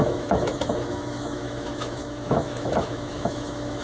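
Whole wheat bread dough being worked by hand into a ball in a glass mixing bowl: a few knocks and thumps as the dough is turned and pressed against the glass, a cluster at the start and more just past the middle.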